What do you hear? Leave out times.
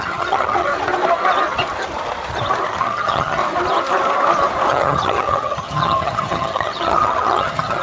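A large flock of caged layer hens clucking together in a steady, dense chatter, with louder single calls standing out now and then.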